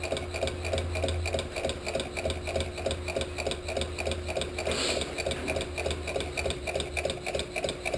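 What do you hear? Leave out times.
Homemade tuna-can Stirling engine running on the heat of a glass-ceramic hob, its crank and rods ticking in a quick, even rhythm with each turn of the flywheel.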